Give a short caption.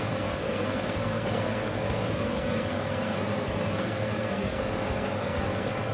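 Wire whisk stirring thin rice porridge in a metal saucepan as milk is poured in from a carton, with liquid sloshing and pouring over a steady hum.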